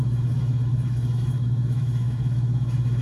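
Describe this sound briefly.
A steady low hum runs throughout.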